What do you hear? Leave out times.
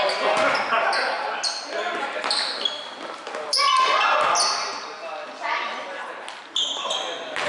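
Indoor volleyball rally in a large, echoing gym: several sharp slaps of the ball being hit, sneakers squeaking briefly on the hardwood floor, and players calling out.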